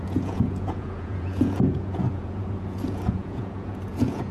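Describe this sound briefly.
Kitchen knife slicing boiled liver on a wooden chopping board.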